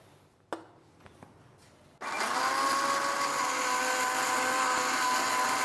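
Electric mixer-grinder with a steel jar starting up about two seconds in and running steadily with a high motor whine, grinding cooked tomato and onion into a thick paste with no water added. A couple of light clicks from the jar come before it starts.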